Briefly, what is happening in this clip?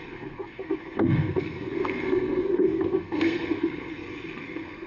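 Hockey skates scraping and carving on the ice right at the goal, with sharp knocks of sticks and puck.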